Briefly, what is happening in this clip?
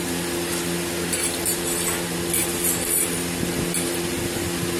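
Metal forks clinking and scraping against ceramic plates as two people eat noodles, in scattered light clicks, over a steady hum.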